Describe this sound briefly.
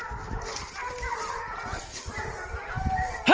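A hunting hound baying repeatedly while running a wild boar.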